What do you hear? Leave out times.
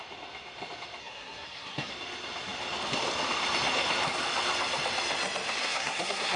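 Two-car JR Shikoku 1000 series diesel railcar set running through a station at speed without stopping.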